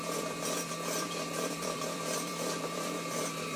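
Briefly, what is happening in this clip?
RANEW 130 zigzag sewing machine stitching free-motion embroidery: the motor and needle run fast with a steady hum.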